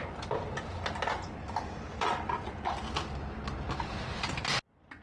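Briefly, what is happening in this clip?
Food processor: several sharp plastic clicks as the feed-tube pusher and lid are fitted.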